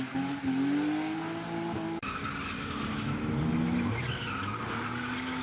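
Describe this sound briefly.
BMW 3 Series saloon engines revving up and down hard as the cars slide and spin their tyres in clouds of smoke, with tyre squeal over the engine.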